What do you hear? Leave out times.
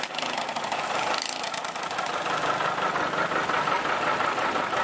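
John Deere 820's two-cylinder diesel engine running as the tractor rolls slowly past, with other tractor engines running alongside.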